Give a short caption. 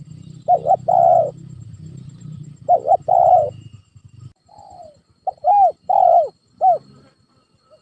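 Spotted dove cooing.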